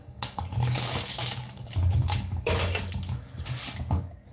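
Adhesive tape being picked and peeled off the rim of a plastic protein-powder tub's lid: irregular crackling and tearing in two main spells.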